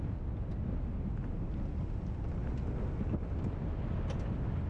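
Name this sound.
SUV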